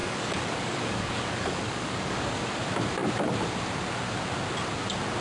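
Steady hiss with a few light taps from a cat pawing at the water of a plastic kiddie pool: one about half a second in, a quick cluster of three or four near the middle, and one more near the end.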